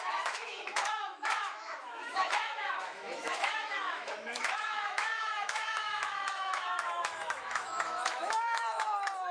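A small group of people clapping their hands in a steady rhythm, with several voices singing and calling out over the claps, some notes drawn out near the end.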